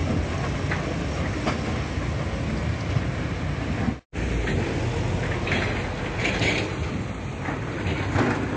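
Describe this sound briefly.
Heavy diesel machinery running steadily: excavators working rock at a riverbank, with scattered knocks and clatter over a low engine rumble.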